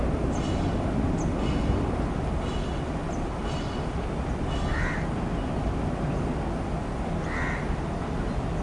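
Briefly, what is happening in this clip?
Crows cawing several times.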